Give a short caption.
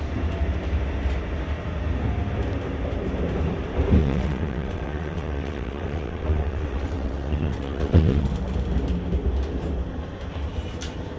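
Passenger train running along the track, its steady low rumble heard from inside the carriage.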